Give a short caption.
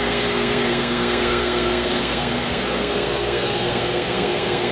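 Pool circulation pump running: a loud, steady motor whir with a few humming tones that fade in and out.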